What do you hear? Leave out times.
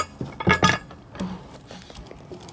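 Irregular metallic clinks and knocks.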